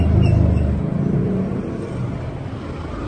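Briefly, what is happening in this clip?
A motor vehicle passing close by.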